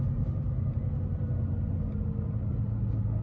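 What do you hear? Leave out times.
Volvo B9TL double-decker bus running along the road, heard from the upper deck: a steady low diesel engine hum with tyre and road rumble.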